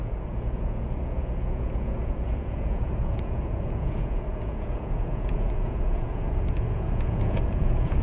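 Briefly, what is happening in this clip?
Dashcam audio from inside a moving car: steady road and engine rumble that slowly grows louder.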